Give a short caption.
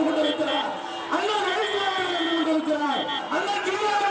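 A voice shouting continuously in long falling phrases.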